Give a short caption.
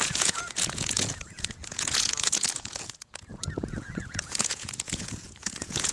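Young geese calling close by, with short high-pitched calls among honks, and water splashing as they move at the surface.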